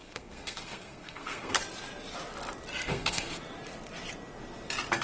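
A bench scraper and gloved hands working a sheet of cooling hard candy on a metal table: scattered scrapes and knocks, the clearest about two and three seconds in.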